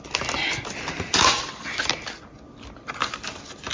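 Cardboard retail box being opened by hand: light scraping and rustling of paperboard, with one sharp snap about one and a half seconds in as the top flap comes free, then a few small clicks of card.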